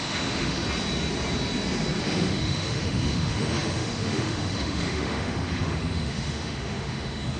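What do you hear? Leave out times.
Boeing 757-200 freighter's twin jet engines at takeoff thrust, a steady rumble with a high whine.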